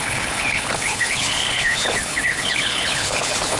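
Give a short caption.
Thrashers mobbing a snake: wings flapping and brushing against the cactus in repeated short rustles and clicks, with scattered brief chirping calls.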